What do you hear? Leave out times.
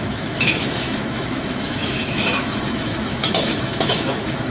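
Metal spatula repeatedly scraping and tapping against a wok, with a steady sizzle of egg frying in oil underneath.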